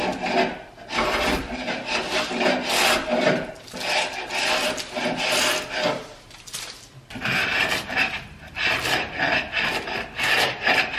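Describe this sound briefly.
Sharp chisel scraping old paint off a hardwood door, in runs of quick scratchy strokes broken by short pauses.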